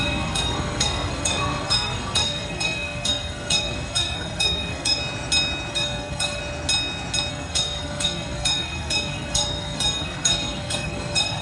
Soundscapes > Nature
Soundscape of Zoo for Game Tools UC
This soundscape features noises of squawking birds, a zoo train moving through the zoo, flamigos chirping and fighting, water features, and bugs chirping. These noises were all recorded by me using Voice Record Pro on my phone and are a compilation of sounds I heard around the zoo.
Train, Nature, Birds